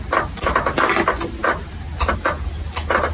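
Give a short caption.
Pages of a large art book's thick paper being turned by hand, quiet and close.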